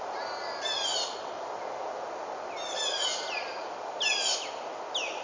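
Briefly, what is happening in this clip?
Songbird calls.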